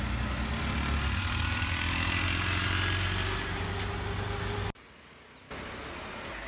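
Auto-rickshaw (tuk-tuk) engine running loud as it drives through traffic, heard from inside its open cabin, its pitch rising slightly as it gathers speed. The engine sound cuts off abruptly about four and a half seconds in, and quieter street noise follows.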